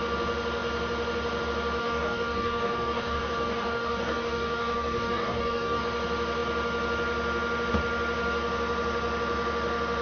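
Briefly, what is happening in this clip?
Wood lathe running at a steady speed: a constant motor hum with a few steady whining tones over an even hiss.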